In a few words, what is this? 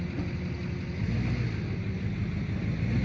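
engine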